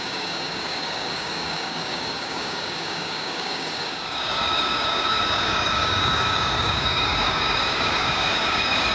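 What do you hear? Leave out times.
Jet engine of an F-35 fighter running at idle: a steady high turbine whine of several tones over a rushing noise.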